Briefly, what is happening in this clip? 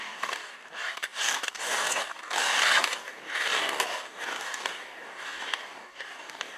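Slalom skis carving turns on hard-packed race snow.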